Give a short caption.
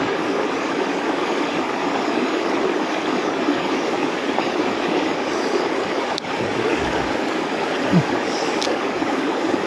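A small mountain stream running steadily over rocks, with a few faint, sharp clicks scattered through it.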